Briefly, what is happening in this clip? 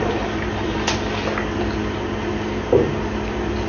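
A large pot of seasoned water at the boil being stirred, the liquid sloshing and bubbling, with a few light clicks of the utensil against the pot.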